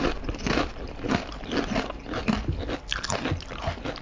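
Potato chips being chewed right at the microphones: a string of irregular crunches, several a second.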